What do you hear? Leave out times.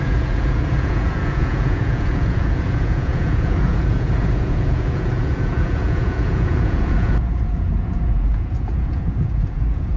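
Road noise inside a moving car on a highway: a steady low rumble of tyres and engine.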